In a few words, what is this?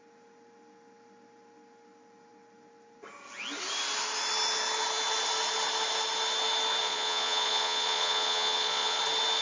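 CNC spindle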